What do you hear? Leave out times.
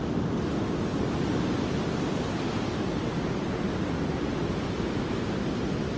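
Ocean surf breaking and washing up a sand beach.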